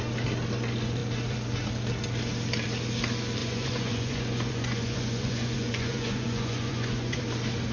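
Chicken pieces and mushrooms frying in hot oil in sauté pans on a gas range, a steady sizzle. A few light clicks come from metal tongs turning the chicken in the pan, over a steady low hum.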